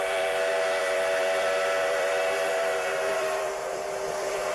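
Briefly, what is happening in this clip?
Steam whistle of Sierra Railway No. 3, a Rogers-built steam locomotive, howling in long blasts with several notes sounding together, heard from the cab.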